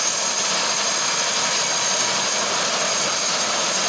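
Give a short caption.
Eurocopter AS350 helicopter turbine and main rotor running on the ground, a steady whine over rushing rotor noise.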